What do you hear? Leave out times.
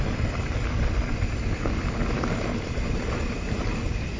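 Mountain bike riding a dry dirt singletrack: tyres rolling and the bike rattling over the ground, with wind rushing over the microphone.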